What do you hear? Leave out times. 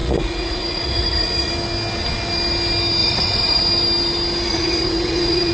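A steady mechanical hum on one held pitch.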